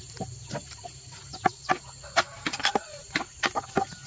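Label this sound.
machete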